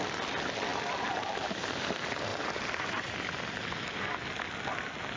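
Crushed paste and dried red chillies frying in hot oil in a large wide metal pan, sizzling and crackling hard as a ladle stirs them; the crackle eases slightly in the second half.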